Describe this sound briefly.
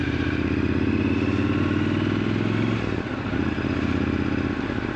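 Triumph Scrambler 1200 XC's 1200 cc parallel-twin engine running while the bike is ridden at city speed. The revs rise and fall several times as the throttle opens and closes and the gears change.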